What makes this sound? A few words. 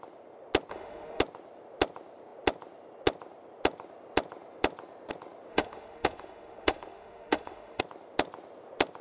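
rifle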